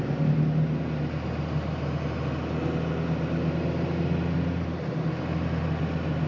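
2001 Dodge Ram's Cummins 5.9-litre inline-six turbo-diesel with an HX40 turbo pulling hard uphill under load, heard from inside the cab. The engine note dips briefly about five seconds in at a shift into fifth, then carries on steadily.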